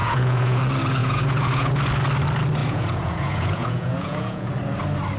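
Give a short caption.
Several banger-racing car engines revving hard on a shale oval, their pitch rising and falling as the cars pass and go round the bend.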